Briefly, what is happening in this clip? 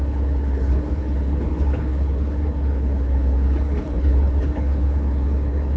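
Excavator's diesel engine running steadily, a deep rumble with a constant hum over it.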